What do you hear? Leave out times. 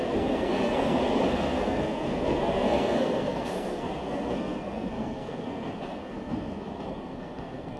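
Passenger train coaches rolling past close by: a steady rumble of wheels on rails.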